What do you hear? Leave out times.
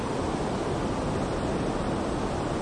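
Steady rush of a shallow river flowing over stones, with white water spilling over a low weir.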